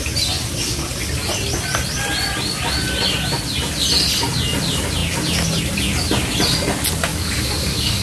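A bird chirping: a quick run of short, falling high notes, several a second, over a steady low outdoor background. Two sharp clicks sound near the end.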